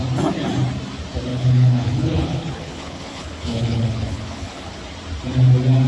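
A man's voice preaching in slow, drawn-out phrases with short pauses between them.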